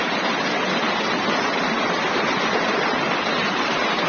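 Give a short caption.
Steady rush of a fast, muddy river running high over rocks.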